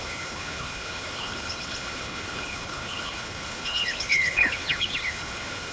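Wild birds calling in spring: scattered short chirps and quick series of high notes, with a louder burst of sweeping whistled notes and a rapid trill about three and a half seconds in.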